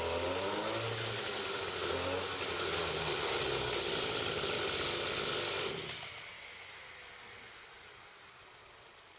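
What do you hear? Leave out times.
Two-stroke brush cutter engine revved up and down at high throttle, run hard to heat and burn out its muffler.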